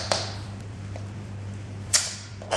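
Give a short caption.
A handful of sharp plastic clicks and knocks.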